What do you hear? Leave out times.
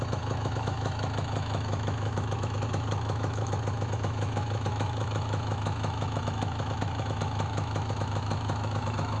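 Honda NSR two-stroke motorcycle engine idling steadily, a fast even beat that holds the same pace throughout.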